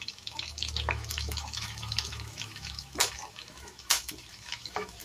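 Cashews, cumin seeds and black peppercorns frying in ghee on low heat: faint scattered crackling and popping as the spices temper, with two louder pops about halfway through while a spatula stirs the pan.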